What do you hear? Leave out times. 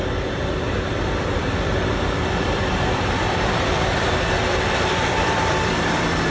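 A line of farm tractors driving past one after another, their diesel engines running with a steady low drone.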